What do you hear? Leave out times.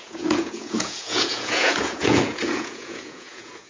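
Cardboard box and packing inserts being handled: irregular scrapes and rustles as a hand works inside the open box and shifts its contents.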